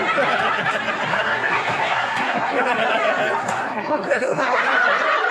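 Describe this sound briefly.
Many people talking over one another and laughing in a crowded room.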